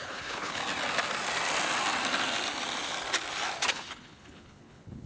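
Redcat Earthquake 8e electric RC truck on a 1350kv sensored brushless motor, geared with a 30-tooth pinion, running flat out on asphalt: a rushing motor-and-tyre noise that builds for about two seconds, then falls away sharply about four seconds in, with a couple of sharp clicks just before.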